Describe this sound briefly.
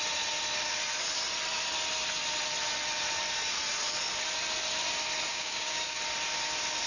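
Electric drain-snake machine running steadily, its spinning cable turning inside a PVC drain pipe as it is fed toward a clog of paper, roots and sludge.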